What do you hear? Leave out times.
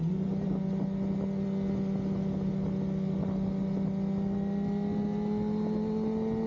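Suzuki GSX-R 600's inline-four engine running while the bike is ridden: it holds low steady revs.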